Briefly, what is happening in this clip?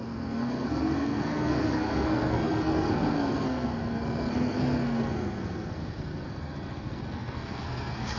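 Freightliner M2 rear-loader garbage truck running, its engine pitch rising and falling as it revs.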